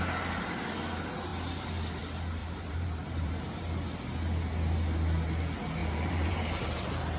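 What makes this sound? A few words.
diesel train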